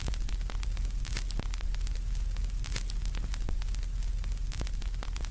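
Crackling static: a steady hiss scattered with irregular sharp pops and clicks over a steady low hum.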